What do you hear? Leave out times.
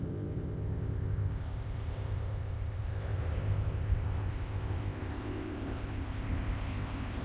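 Vivat L 13 motor glider's engine and propeller at low power.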